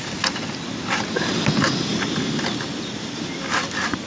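Small screw-on gas canister camping stove burning steadily under a saucepan, with a few light clicks as the pan is steadied on the burner.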